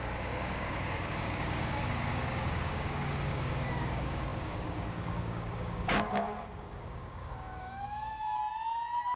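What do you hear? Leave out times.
Fire truck engine running as the ladder truck drives past.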